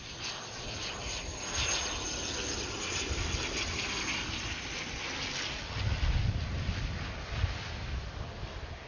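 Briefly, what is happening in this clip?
ATR 42-600 twin turboprop airliner landing, its engines giving a steady high whine over the propellers' drone.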